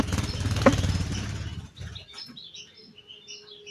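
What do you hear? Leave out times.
Young green parakeet chicks chirping over and over in short, high calls while held in the hand.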